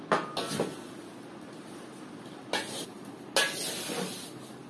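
Metal ladle knocking and scraping against a large metal bowl while cut raw mango pieces and dry spices are stirred, with the mango pieces shifting. A handful of sharp clinks, the longest a scrape a little past halfway.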